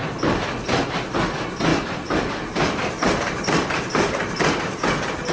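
Power loom weaving plain cloth, running with a steady mechanical clatter of about two to three sharp clacks a second as the shuttle is thrown back and forth and the reed beats up each pick.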